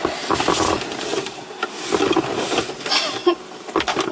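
Lip-smacking kisses: a run of short, sharp smacks, loudest near the end, with clothes rustling between them.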